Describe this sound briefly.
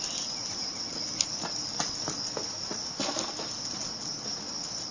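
Steady, rapidly pulsing high chirring of insects, with a few sharp clicks as plastic fuel injectors are handled and pushed into a fuel rail.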